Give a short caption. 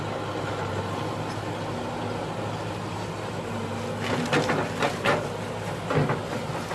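Caterpillar E120B hydraulic excavator's diesel engine running under load while it digs, its pitch shifting as the hydraulics work. Scattered sharp knocks of the bucket and tracks.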